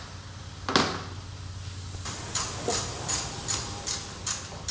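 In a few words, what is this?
ratchet wrench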